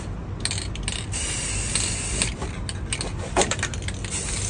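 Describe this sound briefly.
Aerosol spray paint can (Rust-Oleum, dial set to low output) spraying black paint in a long series of short hissing bursts.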